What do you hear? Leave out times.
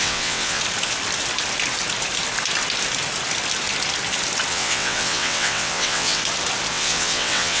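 Steady rain: an even hiss of many small drop ticks.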